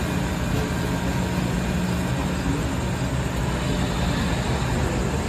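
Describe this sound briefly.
Tren Maya passenger train standing at the platform with its engine running, a steady low hum.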